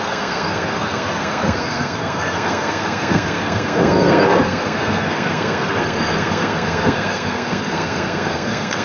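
Steady road and engine noise heard from inside a car cruising along a two-lane road. About halfway through, a louder rush lasts about half a second.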